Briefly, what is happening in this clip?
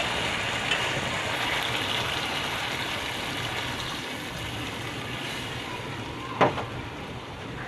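Rohu fish curry sizzling in a kadai over a gas flame.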